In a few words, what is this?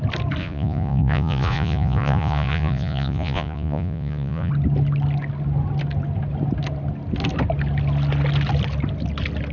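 boat engine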